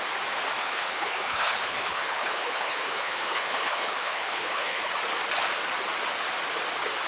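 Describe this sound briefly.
Steady rush of waterfall water running into a rocky pool, with a few brief louder splashes standing out.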